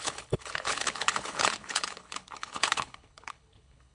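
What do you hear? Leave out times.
A foil-lined plastic bag of Pufak corn puffs crinkling and rustling in the hands as it is opened and a puff is pulled out. The crinkling comes in runs.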